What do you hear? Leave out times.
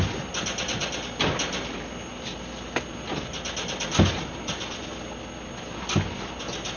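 Sticky ube bread dough being kneaded by hand in a stainless steel bowl: irregular squelching and crackling, with a few louder thumps as the dough is pressed and dropped against the bowl.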